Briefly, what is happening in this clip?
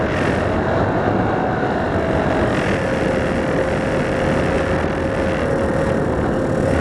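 Onboard sound of a Phoenix 2000 RC electric motor glider in flight.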